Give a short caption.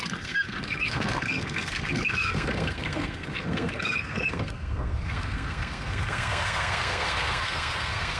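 Footsteps and kayak trolley wheels crunching over a shingle beach, with birds calling over them.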